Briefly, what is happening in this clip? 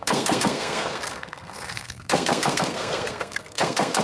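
SIG 556xi rifle in 5.56 firing rapid strings of shots. Several quick strings with short breaks between them.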